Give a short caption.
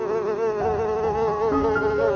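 Honeybees buzzing at a hive entrance.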